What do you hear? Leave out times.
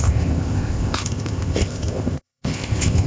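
Rumble and rattling of a ride in an open-sided passenger cart, with scattered clicks and light metallic jangling.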